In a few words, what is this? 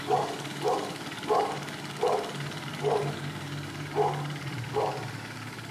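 dog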